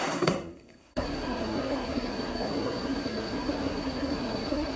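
Gweike Cloud Pro 50 W CO2 laser cutter running a cutting test on plywood: a steady machine drone with a constant high whine. It starts abruptly about a second in, after a short noise at the start.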